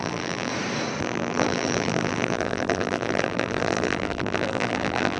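Steady city street noise: a continuous rumble and hiss of heavy traffic, with scattered clicks and a faint high squeal near the start.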